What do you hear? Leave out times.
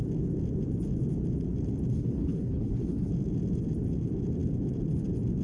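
Steady deep rumble of an airliner's engines and airflow heard inside the passenger cabin.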